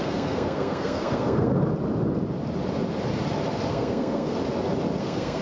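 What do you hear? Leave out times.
Steady rain with rolling thunder.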